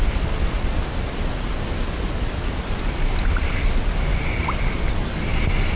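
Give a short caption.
Water sloshing and small clicks and thumps as a landing net holding a small sturgeon is handled at the bank and lowered into the water, over a low rumble of wind on the microphone.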